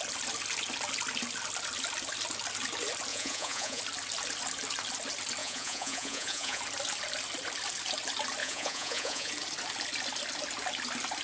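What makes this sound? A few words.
pond water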